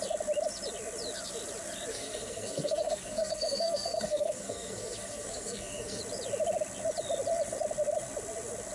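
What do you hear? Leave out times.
Black grouse lekking: the males' continuous low, bubbling coo rises and falls, swelling into several louder bouts. Thin, high chirps of small birds sound over it.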